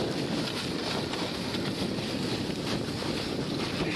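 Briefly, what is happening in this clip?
Steady loud rush of wind buffeting the microphone, mixed with the hiss and scrape of a sledge sliding fast over packed snow on a downhill toboggan run.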